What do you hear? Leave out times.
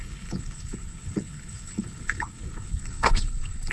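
Soft, irregular clicks and knocks of a small boat and fishing pole being handled, over a low steady rumble.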